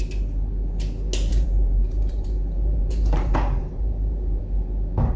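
Kitchen knife paring the skin off thick pumpkin slices on a cutting board: faint cutting and scraping with scattered clicks and taps of the blade and pieces against the board.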